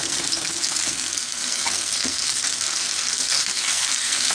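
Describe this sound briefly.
Diced tomatoes sizzling in butter in a frying pan, a steady hiss. A spatula stirs them, with scattered scrapes and light knocks against the pan.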